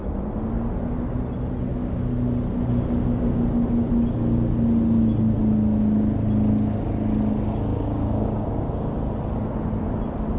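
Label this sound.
motorboat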